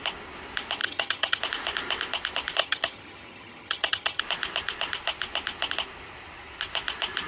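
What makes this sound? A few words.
remote control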